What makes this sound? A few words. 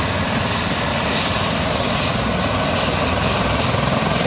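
helicopter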